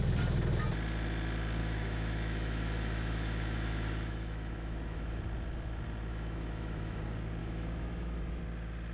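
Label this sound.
tractor engine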